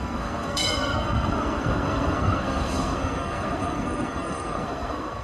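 Melbourne electric trams running along a city street: a steady rolling rumble mixed with traffic noise. About half a second in there is a single short metallic ding, and a low steady hum comes in near the end.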